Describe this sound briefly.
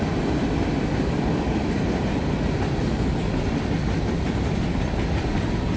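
Freight train of covered hoppers and centerbeam flatcars rolling past steadily, the continuous sound of its wheels on the rails.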